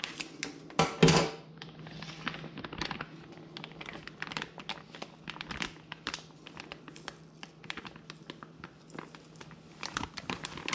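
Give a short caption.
Clear plastic bag of frozen milkfish crinkling and crackling as it is cut open with scissors and handled.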